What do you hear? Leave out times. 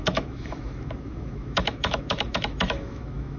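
Mechanical keyboard keycaps pressed repeatedly in quick bursts of clacks.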